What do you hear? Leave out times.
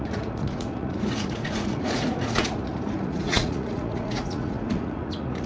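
Trading-card packs being handled and torn open in gloved hands: the foil wrappers crinkle and crackle and the cards rustle.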